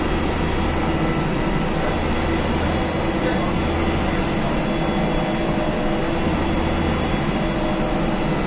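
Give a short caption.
Alexander Dennis Dart single-deck bus under way, heard from inside the cabin: its engine runs steadily under the road and tyre noise.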